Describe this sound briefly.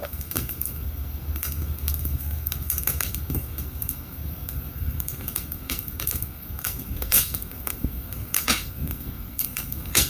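Wood campfire crackling, with irregular sharp pops and snaps, some louder than others.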